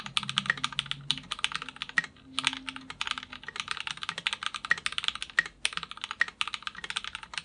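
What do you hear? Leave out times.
Fast typing on a mechanical keyboard with lubed Cherry MX Black linear switches, 60 g, on a brass plate in a KBDFans 5 Degree aluminium case with Gateron stabilizers: a dense run of keystrokes.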